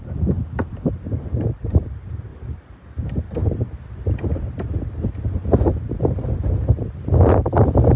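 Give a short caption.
Footsteps crunching through deep snow at a walking pace, with wind rumbling on the microphone.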